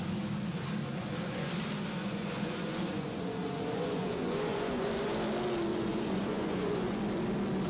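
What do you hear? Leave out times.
A pack of winged sprint cars racing flat out, their V8 engines running at high revs in a continuous, loud blend whose pitch wavers up and down as the cars go around the track and pass.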